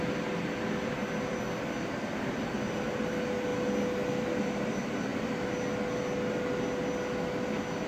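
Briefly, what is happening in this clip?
Steady outdoor background noise: an even rushing hum with a constant mid-pitched tone running through it, with no distinct events.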